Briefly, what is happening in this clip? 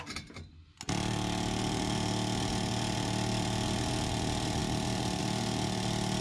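Pneumatic air hammer (air chisel) hammering steadily at a fast, even rate on a heat-soaked, rust-seized leaf-spring shackle bolt to break it loose from its bushing sleeve.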